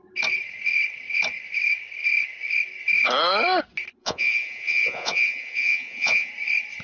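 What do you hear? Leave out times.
Crickets chirping in a steady, rapidly pulsing high trill.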